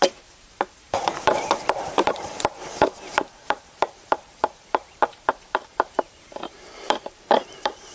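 Hatchet blows chopping into the flat face of a split log half, hewing it flat: a run of sharp strokes, about three a second, that slows to a few scattered blows near the end.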